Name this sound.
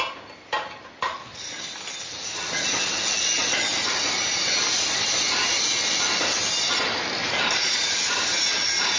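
metal knocking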